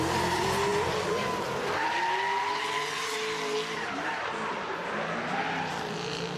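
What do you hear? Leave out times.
Drift car sliding through a corner, its engine revs rising and falling over tyres squealing and skidding on the tarmac.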